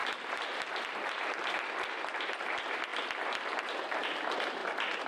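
Audience applauding, a dense patter of clapping that tapers off near the end.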